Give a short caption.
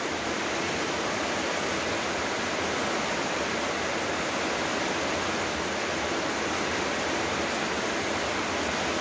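Heavy rain pouring steadily onto trees, plants and wet paved ground: a loud, even hiss of falling water with no breaks.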